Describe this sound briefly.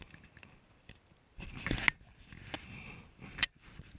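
Irregular scraping and crackling of jacket fabric rubbing against a chest-worn camera as a fly angler casts and handles line and reel.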